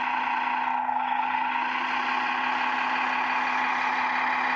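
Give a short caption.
The electric drive of a 1/14 Tamiya RC truck whining steadily as it drives, with a constant hum beneath.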